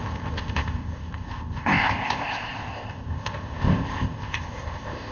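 Metal handling noise from fitting a stainless steel exhaust pipe into place under a car: a sharp knock about two seconds in with a brief scrape, then a few softer knocks, over a steady low hum.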